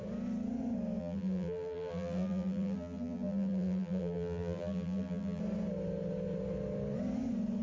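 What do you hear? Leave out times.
A 5-inch FPV quadcopter's brushless motors and propellers whining, the pitch rising and dipping with each throttle change, picked up by the camera on the quad.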